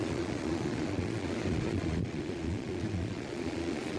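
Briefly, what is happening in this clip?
Outdoor wind noise on the microphone over a steady background hum.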